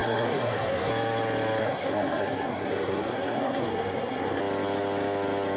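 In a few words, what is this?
chainsaw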